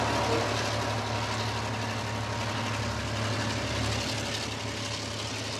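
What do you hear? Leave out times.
KiwiRail DC class diesel-electric locomotive pulling a suburban passenger train away from the platform: the engine powers up from idle with a rising whine.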